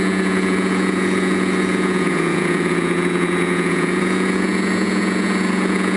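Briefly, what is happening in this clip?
Onboard sound of a TBS Discovery quadcopter's DJI motors and propellers, a loud steady hum. Its pitch dips and comes back up a few times as the throttle changes.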